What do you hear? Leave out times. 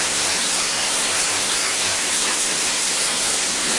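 Steady white-noise hiss, loud and unchanging, with no other sound.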